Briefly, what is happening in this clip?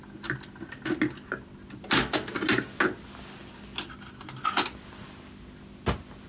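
Mechanical clicks and knocks of a Hacker Cavalier GP15 record player's changer arm being handled and a 7-inch single being lifted off the spindle.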